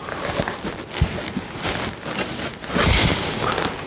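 Plastic toy playset floor sections being handled: faint light clicks and rustling, a soft knock about a second in, and a brief scraping sound about three seconds in as a panel is laid on the table.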